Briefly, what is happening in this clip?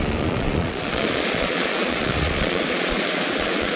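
Small moorland stream rushing steadily over granite rock slabs in a shallow cascade.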